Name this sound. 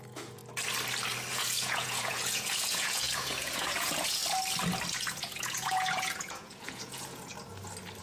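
sink water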